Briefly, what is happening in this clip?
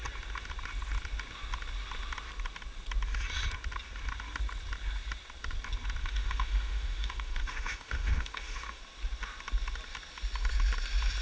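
Skis hissing as they slide over packed snow, with wind buffeting the action camera's microphone.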